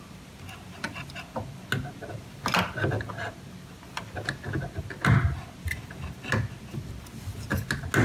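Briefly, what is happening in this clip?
Light clicks and taps of a Deepcool Captain 360X AIO pump block being seated on the CPU mount and its mounting screws turned by hand.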